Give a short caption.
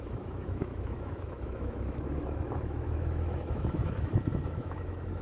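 Car engine running with road noise and small knocks and rattles, heard from inside the moving car: a steady low hum throughout.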